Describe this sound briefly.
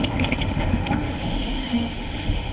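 Underwater ambience on a coral reef: a steady low rumbling wash of water with scattered small clicks.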